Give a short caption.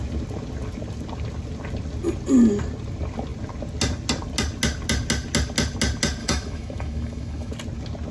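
Chicken broth boiling steadily in a large enamel pot.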